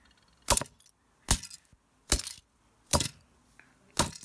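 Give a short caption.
A concrete block slammed down again and again onto a small plastic toy train engine on concrete paving.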